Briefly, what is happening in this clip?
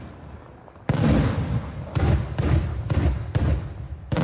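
Daylight fireworks shells bursting overhead.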